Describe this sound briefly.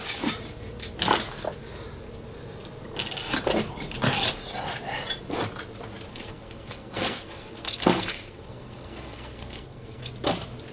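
About ten short, sharp knocks and clicks at irregular intervals, heard in a small room over a faint steady hum.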